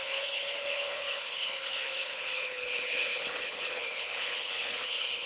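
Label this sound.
angle grinder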